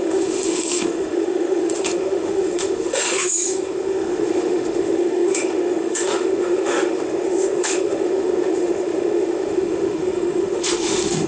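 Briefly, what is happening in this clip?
Stick (arc) welding.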